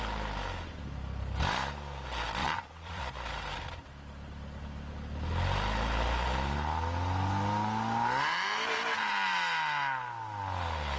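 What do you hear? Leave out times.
Car engine heard through a newly fitted aftermarket exhaust with a chrome tip.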